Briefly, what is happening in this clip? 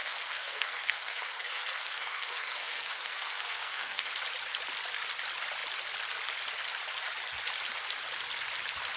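Shallow creek running steadily over rocks, a continuous even rush of water.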